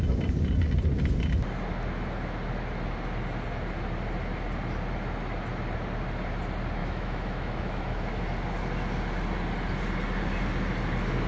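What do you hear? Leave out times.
Diesel railcar running steadily.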